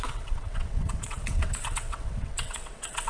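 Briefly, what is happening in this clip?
Typing on a computer keyboard.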